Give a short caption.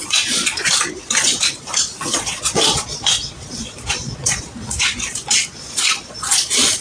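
People chewing and smacking their lips while eating by hand: many quick, irregular wet mouth clicks and smacks.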